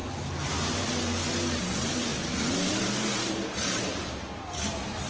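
A vehicle engine sound revving, its pitch rising and falling several times over a steady low rumble, with two short hissing swishes near the end.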